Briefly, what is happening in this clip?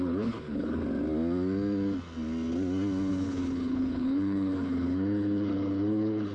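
Dirt bike engine running as it is ridden off-road, its pitch rising and falling repeatedly as the throttle is opened and closed.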